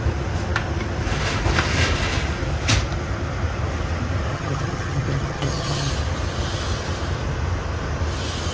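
Interior noise of a ČD InterJet passenger coach (Siemens Viaggio Comfort build): a steady low rumble, broken by three short hisses and a single click about two and a half seconds in.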